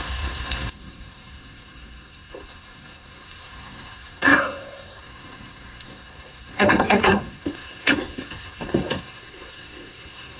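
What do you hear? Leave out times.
Chopped onion and tomato frying in oil in a pan over a wood fire.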